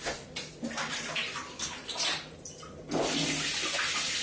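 Light rustling and small knocks, then a kitchen sink tap runs about three seconds in for a second and a half, water splashing over hands being rinsed, and is shut off.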